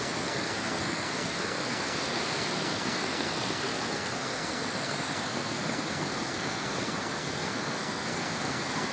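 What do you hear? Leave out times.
Waterfall: whitewater cascading over rock slabs, a loud, steady, even rush of water.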